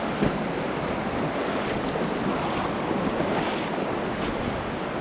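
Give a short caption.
Steady rushing of water from an underground cave stream, an even hiss.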